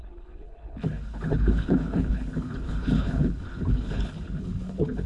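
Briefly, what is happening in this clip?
A large fish thrashing and splashing in a landing net at the side of a boat.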